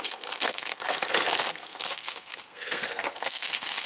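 Clear plastic wrapping on a cardboard model-train box crinkling and crackling as hands handle and pull at it, in a run of irregular crackles that grows louder near the end.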